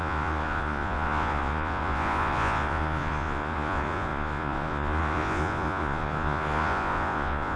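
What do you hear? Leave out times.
Steady road noise of a car cruising at highway speed, heard from inside the cabin: an even tyre hiss over a low rumble from the engine and road.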